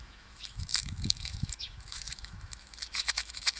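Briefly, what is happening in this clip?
Crinkly lollipop wrappers crackling as fingers pick up a lollipop and start peeling its wrapper off, with many short crackles.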